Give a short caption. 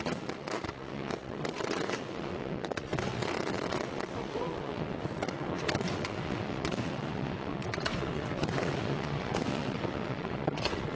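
Fireworks display: aerial shells bursting in a dense, continuous barrage of rapid bangs.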